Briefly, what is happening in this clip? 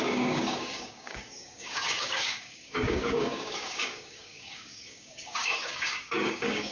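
Water splashing in short bursts from a tap, with dishes and utensils clattering as they are handled and rinsed.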